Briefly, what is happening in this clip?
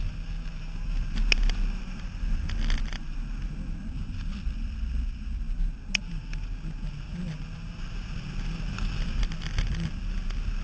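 Mini Cooper S running flat out through an autocross course, heard from a microphone mounted outside low by the rear wheel: a steady low rumble of wind buffeting, tyre and engine noise, with a few sharp clicks scattered through it.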